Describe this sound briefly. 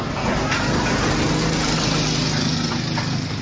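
Motor vehicles driving past on a street, engines running.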